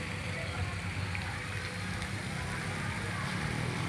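Steady low rumble of outdoor background noise, with faint, indistinct voices in the distance.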